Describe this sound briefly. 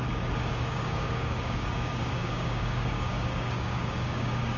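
Steady low hum with a faint high whine, even and unchanging: an air conditioner running in the room.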